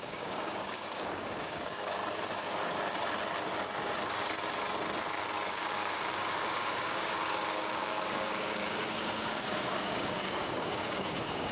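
AgustaWestland AW139 twin-turbine helicopter lifting off a helideck and climbing away: dense rotor and engine noise with a steady high turbine whine on top, easing off slightly near the end.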